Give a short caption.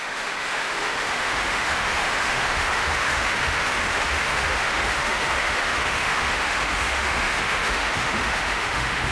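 A large concert-hall audience applauding to greet the violin soloist.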